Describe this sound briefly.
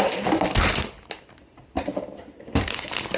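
Plastic sleeve crinkling and cardboard box rustling as a rolled diamond-painting canvas is taken out and handled.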